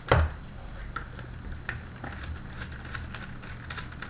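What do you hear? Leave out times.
Irregular clicks and taps of a small screwdriver turning screws into the plastic casing of a Scribbler 2 robot as it is handled and turned.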